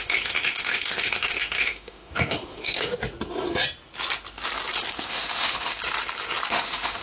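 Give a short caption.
Plastic wrapping crinkling and rustling in the hands as a Funko Soda figure is unwrapped from a black plastic wrap and bubble wrap.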